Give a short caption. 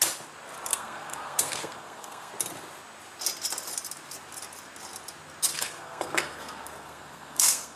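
Thin metal strips clinking, scraping and clicking irregularly as they are pressed and fitted into a batik stamp block's metal frame with a pointed hand tool.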